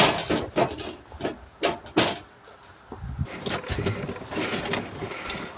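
Handling noise from a computer fan with metal mounting brackets: sharp knocks and clicks of metal on a metal sheet, the loudest at the very start and a few more over the next two seconds. After a short lull, quieter scraping and tapping as the fan is fitted into its frame in the wall.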